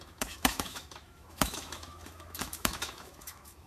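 Boxing gloves punching an Everlast heavy bag: about six or seven sharp hits in irregular clusters, the hardest about half a second and one and a half seconds in.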